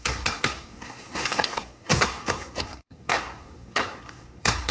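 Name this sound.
tapping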